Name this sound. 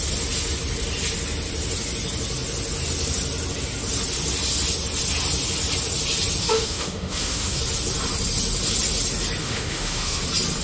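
pressure washer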